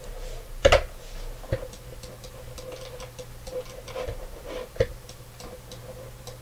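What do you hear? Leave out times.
Scattered light clicks of a computer mouse.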